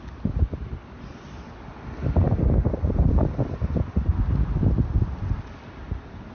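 Wind buffeting a phone's microphone in low, uneven gusts that are strongest through the middle.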